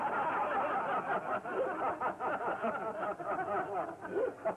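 A crowd of men laughing together, many voices overlapping.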